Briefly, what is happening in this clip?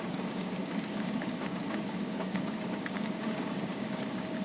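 Steady mechanical hum inside a car cabin.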